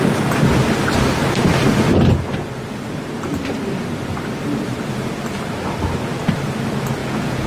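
Steady hiss of studio room noise, broken about one and a half seconds in by one short, loud thump, after which the hiss is quieter.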